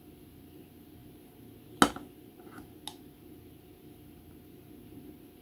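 Plastic model-kit parts for a Trumpeter F-14 Tomcat clicking as a part is handled and test-fitted against the fuselage: one sharp click a little over one and a half seconds in, then a fainter click about a second later. A low, steady room hum runs underneath.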